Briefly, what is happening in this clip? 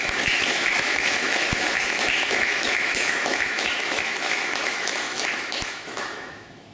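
An audience applauding in a hall.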